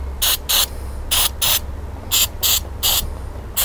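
Aerosol throttle body and carburettor cleaner squirted onto a carburettor's brass main jet to clean it: about eight short hissing squirts, mostly in quick pairs.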